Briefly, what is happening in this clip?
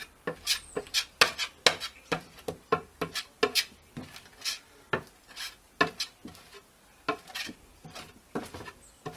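Wide metal scraper spreading thick adhesive across a wooden board.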